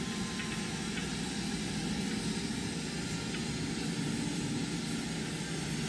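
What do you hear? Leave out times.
Steady roar of a gas torch's flame burning, with a few faint ticks.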